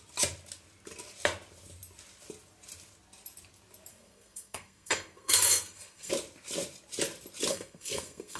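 A steel spoon clinks and scrapes against a stainless steel pot while stirring cut tomato pieces. From about five seconds in, the pot is shaken and tossed to mix the tomatoes, with a run of knocks about three a second.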